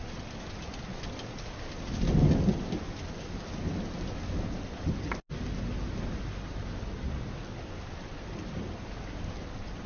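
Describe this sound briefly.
Steady heavy rain with low rumbles of thunder.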